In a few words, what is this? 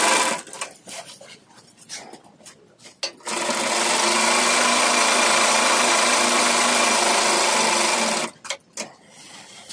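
sewing machine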